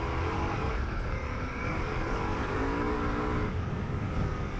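Ducati Multistrada V4 Rally's V4 engine running while ridden off-road on a loose gravel track, its revs rising and falling, over a steady noisy rumble.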